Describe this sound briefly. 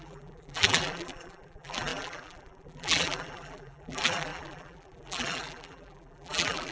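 A person bouncing high on a trampoline.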